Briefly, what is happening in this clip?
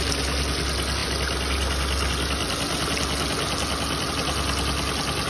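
70hp Suzuki outboard running steadily in a test tank, its cooling freshly restored with a new water pump and cleaned exhaust-manifold water passages.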